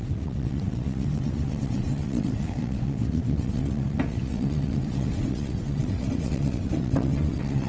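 Oil pastel rubbing and scratching on paper in steady colouring strokes, over a low steady hum.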